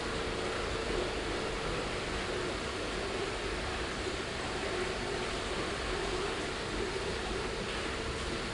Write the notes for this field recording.
At a small local beer brewery. First: The general atmosphere with sounds of the machines and water pumps. you can find more informations about the location here: Thanks to Thomas the brew master for his kind support. Heinerscheid, Cornelyshaff, Brauerei, In einer kleinen regionalen Brauerei. Zunächst: die allgemeine Atmosphäre mit Geräuschen von den Maschinen und Wasserpumpen. Dank an den Braumeister Thomas für seine freundliche Unterstützung. Heinerscheid, Cornelyshaff, brasserie, Une petite brasserie locale. En premier : L’atmosphère générale avec des bruits de machines et des pompes à eau. Des informations supplémentaires sur ce lieu sont disponibles ici : Nos remerciements au maître brasseur Thomas pour son aimable soutien.